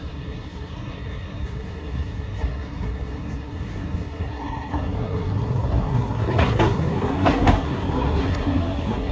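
Hiroden 800-series street tram approaching and passing close by on in-street track, its low rumble building up, with two sharp clacks about a second apart as its wheels cross rail joints. A faint whine rises slowly in pitch as it comes past.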